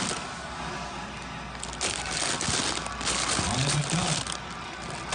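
Crinkle tunnel's crinkly fabric rustling and crackling in bursts as a cat moves and swats inside it: a short burst just after the start, then a longer spell of crinkling from about one and a half to four seconds in.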